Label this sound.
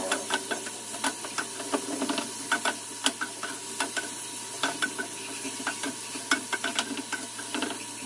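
frying pan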